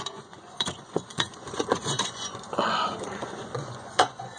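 Scattered clicks and light rustling as wiring and plastic parts under a car's dashboard are handled and moved aside, with a sharper click about four seconds in.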